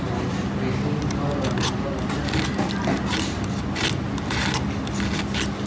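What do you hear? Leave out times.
Palette knife scraping black texture paste over a stencil on a coaster.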